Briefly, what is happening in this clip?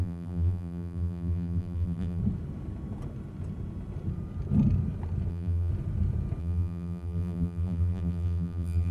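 Low rumble of a car driving slowly, heard from inside the cabin.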